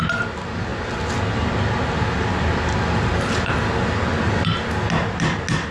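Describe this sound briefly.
Hand hammer striking red-hot wrought iron on a steel anvil during forging of an axe head.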